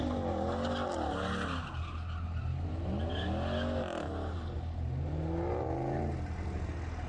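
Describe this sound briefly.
Tyres squealing in a burnout.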